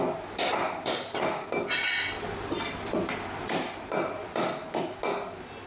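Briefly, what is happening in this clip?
Butcher's cleaver chopping mutton (goat leg) on a round wooden chopping block.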